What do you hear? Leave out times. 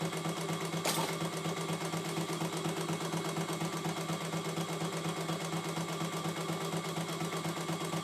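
CNY E900 portable computerized embroidery machine stitching a design, its needle running at a steady, fast, even rhythm.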